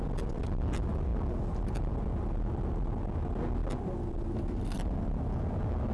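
Inside the cabin of a BMW 120d driven hard: the four-cylinder turbodiesel's engine note shifts in pitch under a loud, steady rumble of road and wind noise that overloads the microphone. A few sharp clicks or rattles cut through.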